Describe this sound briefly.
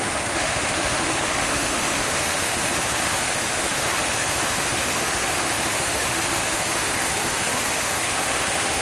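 Sawmill saw machine running steadily as a mahogany log is pushed through it by hand: a continuous loud machine noise that holds an even level throughout.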